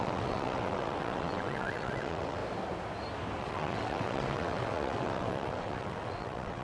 mono-atmo-mkh60-2
mono fisherman village